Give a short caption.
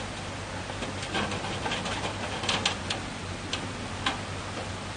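Scattered light clicks and clatters from handling a wire grill rack and foil over grilling mackerel. A low steady hum runs underneath.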